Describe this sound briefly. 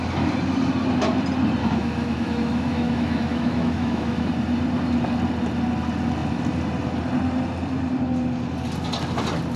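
Hydraulic excavator's diesel engine running steadily under load, with a constant hydraulic whine. Several sharp knocks and clatters come from the bucket working the rock.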